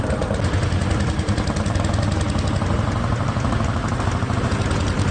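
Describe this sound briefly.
Two Lanz Bulldog tractors' single-cylinder hot-bulb two-stroke engines running together, giving a steady, rapid, overlapping chugging.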